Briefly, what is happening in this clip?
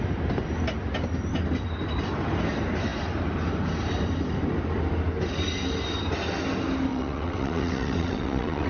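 Amtrak passenger cars rolling past close by, a steady heavy rumble of wheels on rail with clicking over the rail joints.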